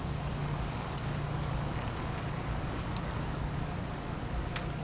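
Steady low engine hum and road noise from cars idling and rolling slowly past in a queue.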